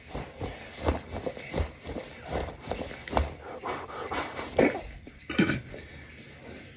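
Heavy breathing from a man doing weighted push-ups: a run of sharp, uneven exhales. About five seconds in comes a louder voiced gasp as he stops.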